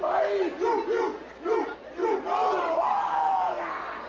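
A group of voices chanting and calling out together in short, rhythmic shouts, about three a second, followed by longer held calls near the end.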